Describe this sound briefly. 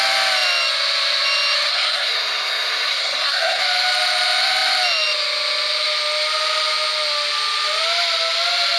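Brushless motors and propellers of a QAV250 racing quadcopter whining, heard on board, the pitch rising and falling with the throttle.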